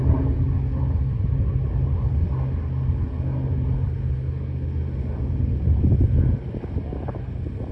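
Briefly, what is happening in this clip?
Pilatus PC-12 NG's single PT6A turboprop and propeller droning steadily as it climbs out after takeoff, a low hum with steady tones.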